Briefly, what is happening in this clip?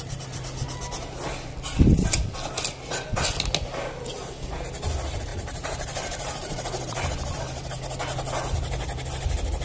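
Coloured pencil shading on paper.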